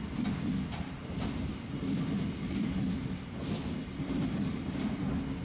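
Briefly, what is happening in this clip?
Southeastern Class 707 electric multiple unit pulling away along the platform and gathering speed.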